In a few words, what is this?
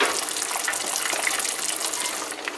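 boiling soup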